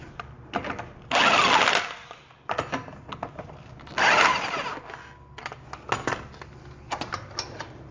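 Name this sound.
impact wrench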